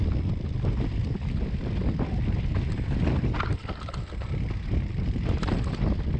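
Wind buffeting the microphone of a handlebar-mounted camera on a mountain bike descending a rough dirt and stone track, with the bike and tyres rattling over the ground in scattered sharp clicks and knocks.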